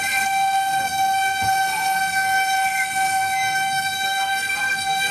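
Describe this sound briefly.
Fire engine's warning horn held on one steady high tone, unbroken and not rising or falling, over the low rumble of the truck's engine.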